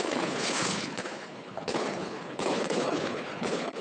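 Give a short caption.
Fireworks going off all around: a steady run of bangs and crackling bursts, many close together.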